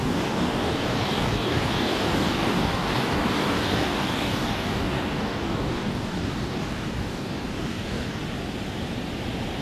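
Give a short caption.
Heavy ocean surf breaking and washing up a sand beach: a steady rush of waves that swells and eases as the breakers come in.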